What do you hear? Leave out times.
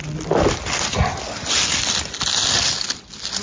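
Irregular rustling and crinkling of forest litter and sand as a mushroom is dug at and handled by hand.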